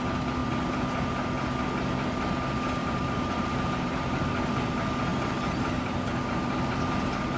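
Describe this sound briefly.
Sumitomo HA60C asphalt paver's diesel engine running steadily while paving. The drone stays at a constant pitch, with a steady high whine over it.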